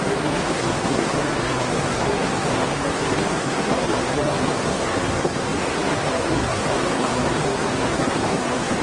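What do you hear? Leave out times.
Rushing stream water, a steady, even rush with no break.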